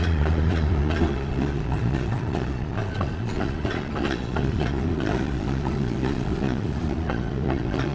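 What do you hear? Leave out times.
CSX mixed freight train's tank cars and covered hoppers rolling past close by: a steady rumble with the wheels clacking over rail joints.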